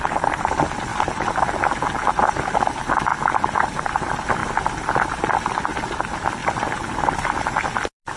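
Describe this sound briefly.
Thick butter chicken curry sauce bubbling and popping in a frying pan, a dense, steady crackle of small bursting bubbles.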